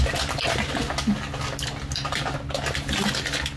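Plastic snack wrappers rustling and crinkling faintly as the packets are picked up and handled, in a scatter of small crackles and taps.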